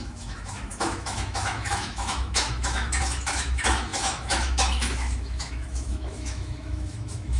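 A puppy lapping water from a plastic tray: a quick, irregular run of short lapping clicks starting about a second in and thinning out near the end.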